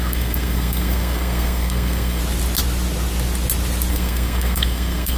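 Small plastic parts of a Master Grade Gundam AGE-2 model kit leg clicking as they are pressed and snapped together by hand: four sharp clicks, the loudest a little under three seconds in, with fainter ticks between, over a steady low hum.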